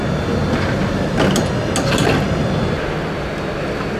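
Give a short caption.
Car assembly-line workshop sounds.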